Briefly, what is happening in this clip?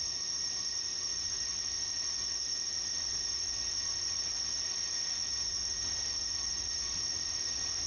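RC helicopter's motor and rotor running steadily, heard from its onboard camera as a loud, constant high-pitched whine.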